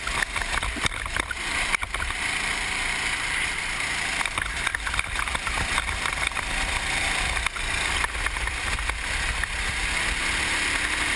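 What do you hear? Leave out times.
Racing kart engine running under race load through corners, mixed with steady wind rush on a helmet-mounted microphone.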